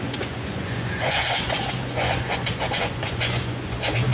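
Pen writing on paper: faint scratchy strokes in short groups, starting about a second in.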